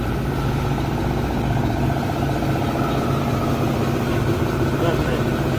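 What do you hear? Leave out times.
A steady low machine hum, like an engine or transformer running.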